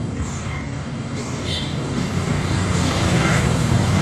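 Kittens mewing: three or four short, high cries, each rising and falling in pitch, in the first couple of seconds, fading out after that. Under them a steady low rumble that grows slightly louder toward the end.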